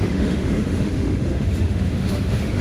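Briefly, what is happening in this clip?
Freight train's tank cars and hopper cars rolling past: a steady, loud rumble of steel wheels on the rails.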